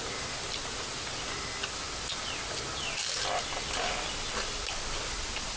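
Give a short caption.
Someone eating crisp deep-fried battered food: scattered sharp crunching clicks.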